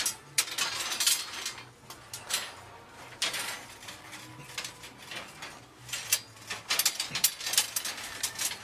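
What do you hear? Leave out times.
Steel rebar and stirrups of a column cage clinking and scraping against each other as they are handled, in irregular bursts of metallic rattling.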